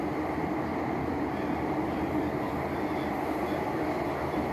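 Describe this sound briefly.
MTR M-Train electric train heard from inside the passenger car while running along the line: a steady loud rumble from the wheels on the track.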